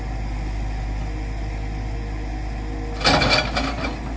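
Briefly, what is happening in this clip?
Tata Hitachi Super+ crawler excavator's diesel engine running steadily under load as it digs and swings.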